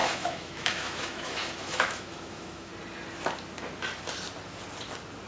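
Artificial flowers and leaves being picked up and handled: a few soft, irregular rustles and light clicks, the clearest near the start and about two seconds in.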